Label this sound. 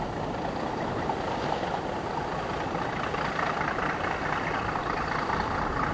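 sea waves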